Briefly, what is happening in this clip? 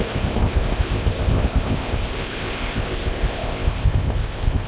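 A multirotor drone's motors and propellers whirring steadily, heard from the drone itself, with a loud rushing of air over the microphone.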